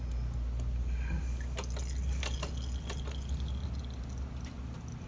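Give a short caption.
Scattered small clicks and light metallic taps from handling the motorcycle's rear brake bleeder valve and its clear bleed hose, over a steady low hum.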